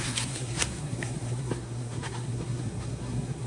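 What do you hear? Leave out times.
Hands handling things on a desk.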